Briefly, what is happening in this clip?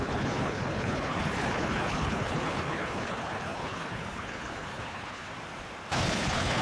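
Steady rushing surf noise on a beach, swelling and easing slowly.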